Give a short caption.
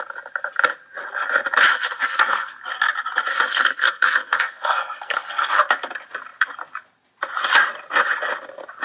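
Cardboard trading-card box being pried and torn open by hand: scraping, tearing and crackling of card and tape, with many sharp clicks.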